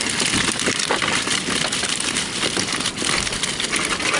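Fish being shaken out of a wet fish-trap net onto a pile of fish in a boat's hull: a dense, irregular rustling of netting with many small wet clicks and slaps as the fish drop and flap.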